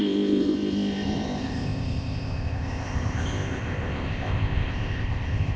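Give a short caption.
E-flite Viper 90mm electric ducted fan jet spooling up with a rising whine.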